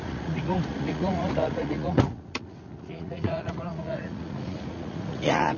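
Inside a parked pickup's cabin with the engine idling, a car door thuds shut about two seconds in and the street noise goes muffled. A few small clicks follow, and a loud rush of outside noise comes in near the end.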